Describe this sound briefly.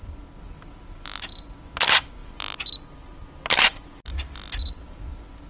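Camera shutter clicks.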